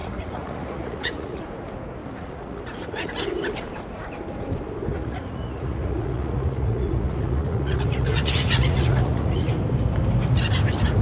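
Gulls calling over open water in short, scattered, high calls that bunch up near the middle and toward the end, over a low rumble that grows louder in the second half.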